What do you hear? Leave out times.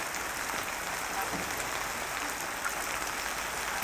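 A steady, even hiss of noise with no speech, with a few faint short tones here and there.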